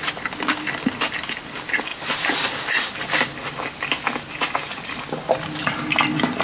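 A person chewing a mouthful of chili cheeseburger: faint chewing with scattered small clicks, and one sharper click about two and a half seconds in.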